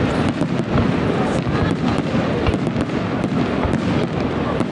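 Starmine fireworks barrage: shells bursting in quick, irregular succession, sharp bangs a few times a second over a steady rush of noise.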